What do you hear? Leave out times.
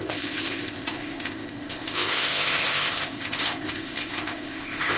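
Parchment paper crinkling and rustling as it is lifted and folded by hand.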